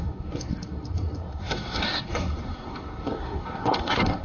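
Light metallic clicks and scrapes of snap ring pliers and hand tools being handled on an AC compressor clutch, with a louder clatter just after four seconds in, over a low steady rumble.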